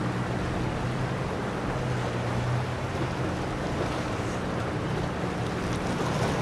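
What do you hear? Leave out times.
Motorboat engines running, their hum shifting in pitch now and then, over the rush of waves and wind noise on the microphone.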